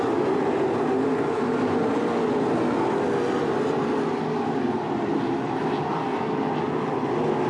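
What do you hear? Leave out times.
A field of winged 305 sprint cars racing on a dirt oval, their 305-cubic-inch V8 engines blending into a loud, steady drone.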